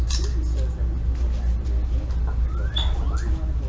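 Steady low hum with faint scattered rustles and clicks.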